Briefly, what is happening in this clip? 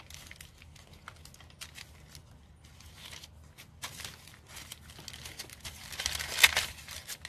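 Pages of a small hand-sewn journal of hand-dyed paper rustling and crinkling as they are turned and handled, with a few sharp clicks.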